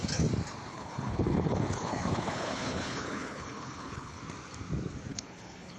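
Wind buffeting the phone's microphone in gusts, over the noise of cars driving past on the road, loudest in the first half.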